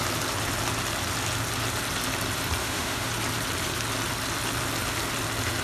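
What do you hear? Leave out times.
A prawn, potato and aubergine curry simmering in an uncovered frying pan, giving a steady sizzling, bubbling hiss.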